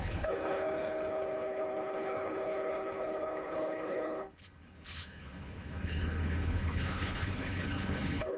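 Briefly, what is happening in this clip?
Diesel locomotive of a freight train rumbling as it approaches and grows louder.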